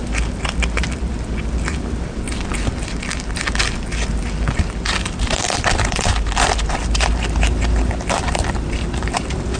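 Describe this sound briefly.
A prairie dog gnawing and crunching on a whole ear of corn in its green husk: irregular crisp bites and crunches, some single and some in short clusters.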